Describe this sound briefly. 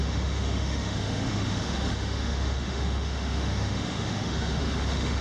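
A tour boat's engines running steadily under way, a deep low rumble, mixed with the rush of water churned up in the wake.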